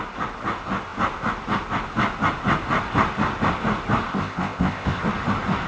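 Model train running past close by, with an even rhythmic beat of about three to four pulses a second that grows louder as it approaches.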